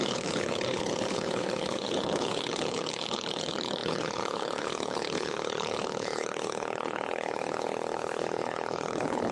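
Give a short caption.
Racing boat engine running at high revs across the water.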